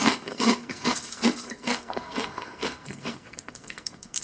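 Someone chewing a mouthful of Lorenz Crunchips ridged potato crisps: a run of crisp crunches, about three a second, getting fainter as the mouthful is chewed down.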